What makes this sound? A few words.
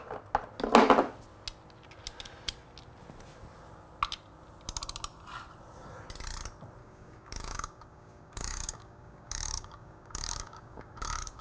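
ratchet wrench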